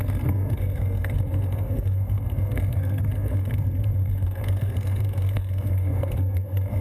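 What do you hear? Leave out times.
Steady loud low rumble of riding noise, wind and road vibration, picked up by a seat-post-mounted GoPro Hero 2 in its housing as a bicycle rolls along a paved trail.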